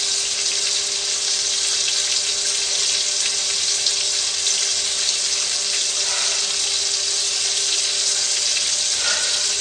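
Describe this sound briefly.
Pork chops frying in hot grease in a pan: a steady sizzle that builds gradually.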